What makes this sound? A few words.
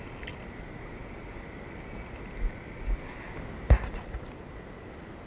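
fish splash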